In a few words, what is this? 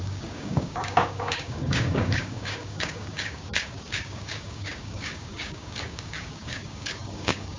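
pepper grinder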